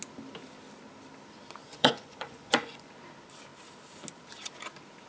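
Small scissors snipping a paper print: scattered light clicks, the two sharpest about two and three seconds in, then a little soft paper rustling.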